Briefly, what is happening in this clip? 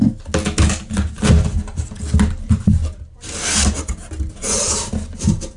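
Cardboard box and packing being pulled open and handled: irregular scraping and rubbing with several sharp knocks.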